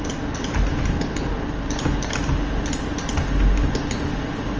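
Scattered, irregular clicks of a computer keyboard and mouse over a faint steady hum.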